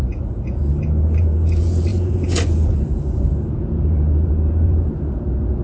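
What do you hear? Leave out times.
Low, steady road and engine rumble of a car driving, picked up by a dashboard recorder inside the cabin.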